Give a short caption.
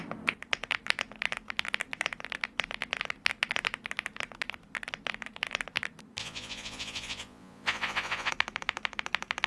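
Fast continuous typing on a Leobog Hi75 budget gasket-mounted mechanical keyboard with stock, unlubed Greywood V4 linear switches and double-shot PBT keycaps: a dense stream of key clacks as the keys bottom out.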